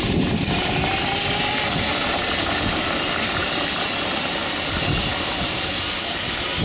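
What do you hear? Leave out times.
Golf cart driving past.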